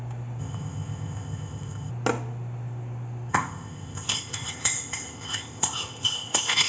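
A metal spoon clinks and scrapes against a sauce bowl and a foil baking pan while barbecue sauce is spooned onto chicken. There are a few single clinks, then a quick run of clinks and scrapes in the second half, over a steady low hum.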